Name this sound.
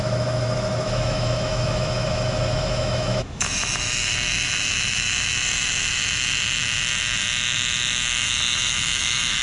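welding arc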